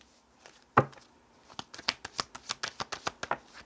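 A deck of oracle cards being handled and shuffled: one sharp snap about a second in, then a quick run of card clicks lasting about two seconds.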